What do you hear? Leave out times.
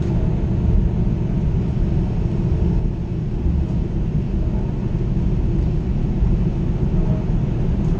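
Steady low rumble of a VRE commuter train rolling along the track, heard from on board.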